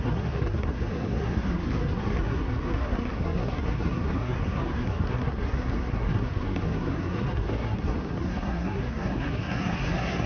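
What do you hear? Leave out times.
Go-kart engine running hard as heard from on board, its pitch rising and falling with the revs through the corners, over a steady rush of wind and road noise.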